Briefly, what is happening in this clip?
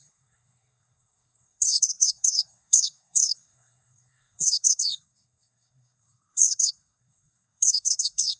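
White-eye (pleci) calling.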